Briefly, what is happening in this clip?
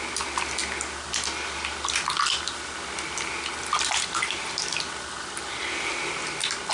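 Skin of the hands being scrubbed.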